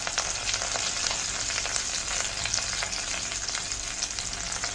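Tempering sizzling in hot oil in a kadai, with fresh curry leaves just added to cumin, black sesame seeds, garlic and green chillies: a steady sizzle with frequent small crackles and pops.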